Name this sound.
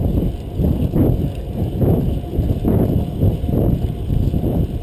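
bicycle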